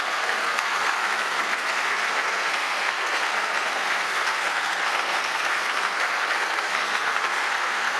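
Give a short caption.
A large indoor audience applauding steadily and at length, a long ovation for a speaker at the podium.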